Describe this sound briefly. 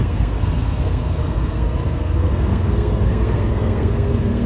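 Heavy construction machinery diesel engines running, a deep rumble with engine notes that drift slowly in pitch.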